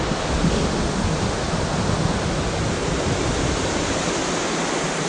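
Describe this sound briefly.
Whitewater rapids of the Molalla River rushing steadily, an even wash of water noise.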